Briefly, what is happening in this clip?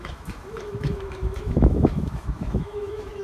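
Footsteps on a concrete ramp, a toddler's and an adult's, as short irregular taps.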